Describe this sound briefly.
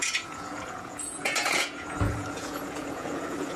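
Aluminium pot lid lifted off a pan and set down.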